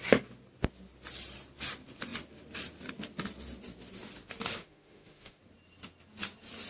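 A square sheet of origami paper rustling and crackling as it is handled, turned over and folded in half into a triangle, in irregular soft bursts. Two sharp taps come in the first second.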